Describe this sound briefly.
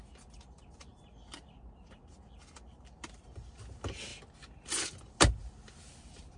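Low steady rumble inside a car's cabin.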